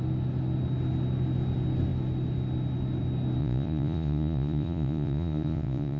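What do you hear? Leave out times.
Shuttle bus engine running at a steady drone, heard from inside the passenger cabin, with a faint high whine over it.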